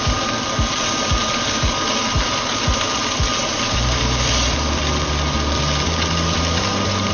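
Salmon steaks sizzling in a dry nonstick frying pan, a fine steady hiss. Under it runs a low mechanical ticking, several a second, which gives way about four seconds in to a low, uneven drone.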